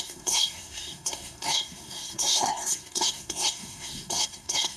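Metal spatula scraping and stirring whole spices and dried red chillies around a dry metal kadai, in short repeated strokes a few times a second, as the spices are dry-roasted.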